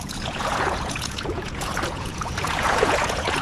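Shallow water sloshing and splashing in uneven swells as a hooked whiting is brought in across the flats.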